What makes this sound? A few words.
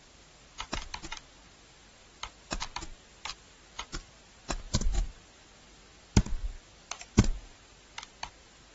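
computer keyboard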